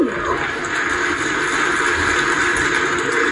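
Audience applauding steadily, heard through a television's speaker.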